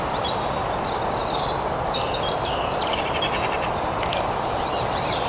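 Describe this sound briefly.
Small songbirds chirping and singing on and off over a steady distant motorway drone.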